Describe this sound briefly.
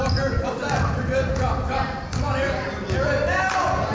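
Basketball game on a hardwood gym floor: a basketball dribbled in repeated thumps, sneakers squeaking, and voices of players and spectators over it, echoing in the large hall.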